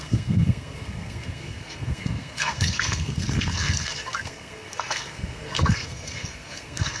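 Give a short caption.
Irregular splashing and squelching as hands grope through a shallow muddy puddle, water and wet mud sloshing in short bursts.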